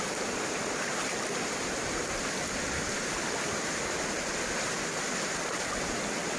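Shallow river water running over rocks and stones, a steady rushing.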